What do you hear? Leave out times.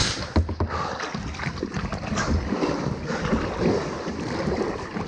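Kayak paddle strokes in slow river water: irregular splashes and drips from the blades, with a few light knocks. Wind rumbles on the camera microphone underneath.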